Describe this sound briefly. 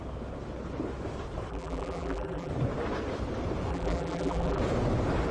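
Ocean surf washing and splashing against the boulders of a rock jetty, with wind buffeting the microphone as a low rumble.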